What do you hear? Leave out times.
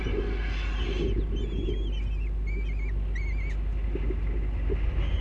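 Bird calls: short, high chirps repeated many times, over a steady low hum and soft low sounds.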